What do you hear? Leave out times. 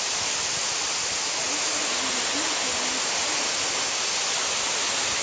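Steady, loud rush of water raining down inside a power-station cooling tower, like a waterfall.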